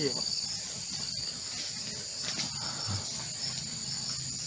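Insect chorus in an oil palm plantation: a steady, high-pitched shrilling that carries on without a break.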